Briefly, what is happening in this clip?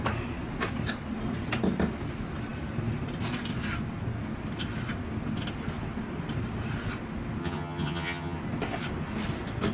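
Hand trowel scraping and dabbing wet cement mortar onto a wall around pipes, with scattered short scrapes and clicks.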